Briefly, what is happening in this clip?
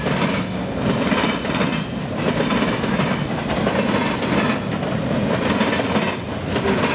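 Freight cars of a mixed freight train rolling past steadily, their wheels clattering over the diamond crossing in a repeating rhythm.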